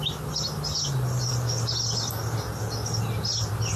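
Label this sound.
bird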